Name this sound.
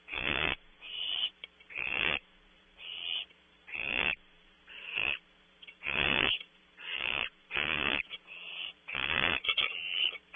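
barn owl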